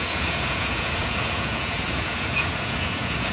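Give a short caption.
Steady, loud machine noise, like a heavy diesel engine running close by, holding one level throughout with no change.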